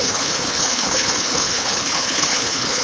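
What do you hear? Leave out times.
Steady rushing of water pouring from a pipe and splashing into a shallow pool.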